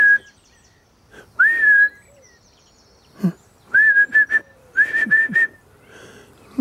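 A man whistling to call a cat: a short whistle, then a rising whistle that holds, then two quick runs of short repeated whistles. Brief low vocal murmurs come between the runs and near the end.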